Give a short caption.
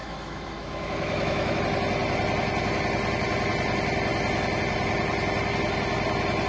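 A vehicle engine running steadily with a constant hum.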